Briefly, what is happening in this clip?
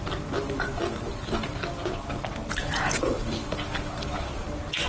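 A person chewing soft durian flesh, with many short wet clicks of the mouth and a few louder ones now and then.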